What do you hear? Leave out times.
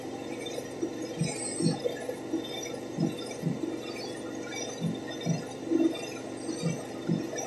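Fingertips rubbing and patting a serum into facial skin.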